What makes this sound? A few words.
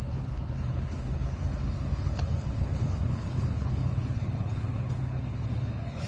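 diesel locomotive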